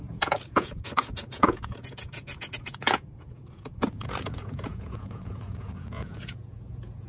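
T30 Torx driver working the screws that hold the steering-wheel airbag on: a rapid run of clicks for about three seconds, then a few more clicks.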